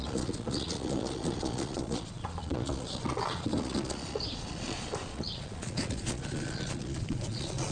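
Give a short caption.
Scattered clicks, knocks and light scraping from hand tools and plastic clips as an Acura Integra's front bumper cover is fastened on, over a faint low hum.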